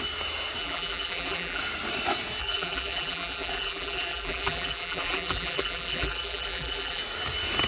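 AGARO CV1077 handheld car vacuum cleaner running steadily, a high motor whine over a rushing hiss of air, as its nozzle works over a car floor mat; a few faint ticks come through the steady noise.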